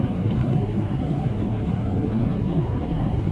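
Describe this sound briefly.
Steady cabin noise of a Boeing 777-300ER in flight: an even, low drone of engine and airflow noise that does not change.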